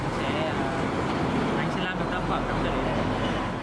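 Voices talking over street traffic noise with a low rumble. Everything fades out sharply just before the end.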